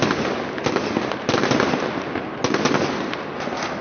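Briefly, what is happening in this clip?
Fireworks and firecrackers going off without pause from many spots at once: a constant crackle with frequent sharp bangs and booms.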